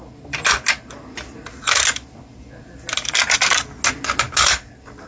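Cassette being ejected from a Nakamichi MR-1 cassette deck's holder and handled by hand: a string of sharp plastic and mechanical clicks and clacks, with a quick run of them about three and a half seconds in.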